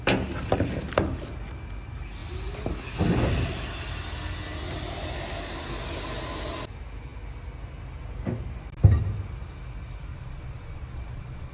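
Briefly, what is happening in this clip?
Workshop handling sounds.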